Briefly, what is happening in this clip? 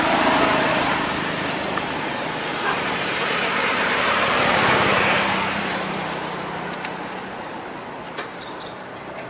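Insects keep up a steady high-pitched drone.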